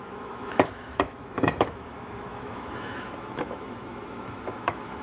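A few short, sharp clicks and knocks from handling a cordless drill and reamer against an aluminium transmission pump body, over a steady low hum. The drill is not yet running.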